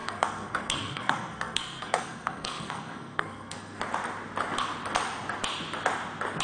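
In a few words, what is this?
table tennis ball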